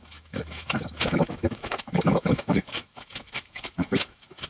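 Craft knife cutting through EVA foam mat along a steel ruler on a cutting mat, with a run of irregular clicks and knocks as the blade and foam pieces are worked.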